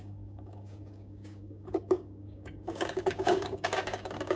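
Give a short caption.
Pink battery-powered toy washing machine running steadily.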